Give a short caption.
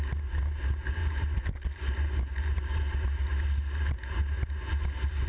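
Wind buffeting the microphone of a handlebar-mounted camera on a bicycle descending at speed: a steady, loud, low rumble that never lets up.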